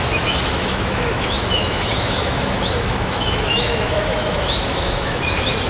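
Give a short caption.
Birds calling over a steady low outdoor background noise: short high chirps scattered throughout.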